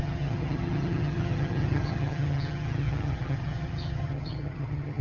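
A steady low motor-like hum that eases off about four seconds in, with a few faint small ticks over it.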